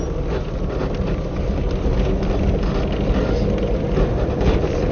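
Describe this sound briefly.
Off-road vehicle's engine running steadily at low speed over a bumpy dirt trail, heard from inside the cab, with frequent rattles and knocks from the body over the bumps.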